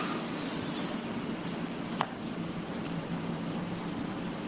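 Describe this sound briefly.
Handling sounds of an electric scooter's seat post being fitted into its deck clamp and its knob turned.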